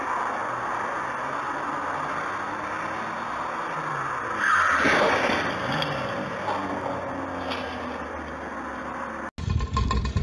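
Steady street traffic noise with a sudden loud car-to-car collision impact about four seconds in, trailing off briefly. Near the end the sound cuts abruptly to a low vehicle rumble.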